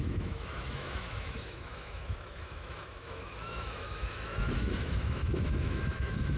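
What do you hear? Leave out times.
Wind buffeting the microphone over the distant engine of a Haval H9 SUV crawling through soft desert sand, its pitch sliding up and down faintly.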